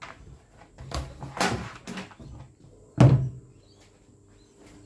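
Several separate knocks and thuds of a hatchet and a hard stab-resistant panel being handled and set down on a hard surface, the loudest a little past three seconds in.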